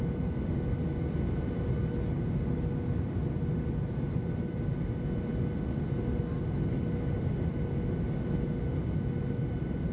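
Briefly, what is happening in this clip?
Cabin noise inside an Airbus A310 on final approach: the steady hum and airflow noise of its turbofan engines.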